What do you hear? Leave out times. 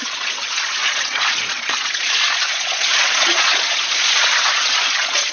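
Water poured from a metal pot splashing onto mud-covered fish in a mesh net and draining through the mesh, washing the mud off.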